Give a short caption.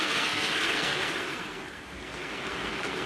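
Model railway trains running on the layout's track: a steady hiss and rumble of small metal wheels on rails with motor hum, swelling as trains pass close and fading between.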